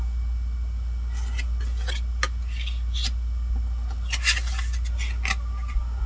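Tarot cards being handled: scattered soft clicks and brief rustles as the cards slide against and tap each other, over a steady low hum.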